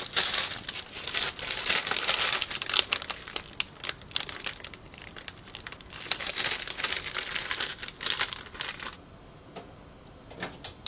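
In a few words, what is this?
frying pan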